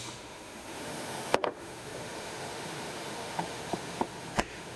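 Light, sharp metallic clicks, four of them unevenly spaced in the second half, as an aluminium clutch basket and engine parts are handled on a motorcycle crankcase. Underneath is a steady background hiss.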